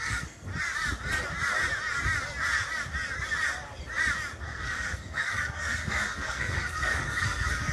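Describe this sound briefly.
A flock of birds calling nonstop: a dense chatter of quick, overlapping rising-and-falling calls.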